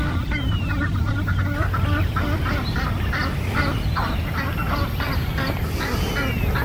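Black swans with their cygnets calling: a steady run of short, soft calls in quick succession, with a brief curved whistle twice, about half a second in and near the end.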